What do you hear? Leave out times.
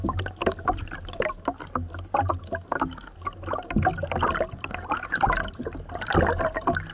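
Water sloshing, gurgling and splashing over a speargun-mounted camera housing as it moves between underwater and the surface, with bubbles, under a steady faint high hiss.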